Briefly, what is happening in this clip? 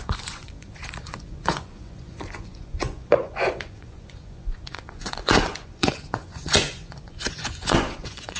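Soft foam clay being pulled and torn apart by hand close to the microphone: irregular crackling, squishy tears.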